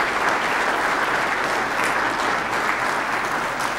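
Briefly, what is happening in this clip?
Audience applauding steadily.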